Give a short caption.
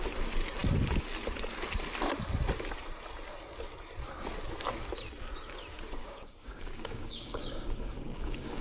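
Mountain bike rolling down a rough dirt trail: tyres crunching over leaves and ground.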